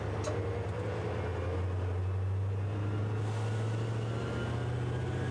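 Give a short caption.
DSB MK-class diesel shunting locomotive's engine running steadily with a low drone as it moves with a rake of freight wagons.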